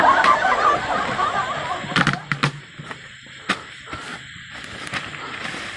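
Young men snickering and laughing for about two seconds, then a few sharp clicks, the loudest pair about two seconds in, over quiet outdoor background.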